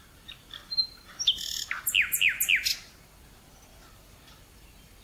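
A small bird singing: a quick run of chirps and repeated falling whistles, starting about a second in and lasting about two seconds, with a few faint clicks before it.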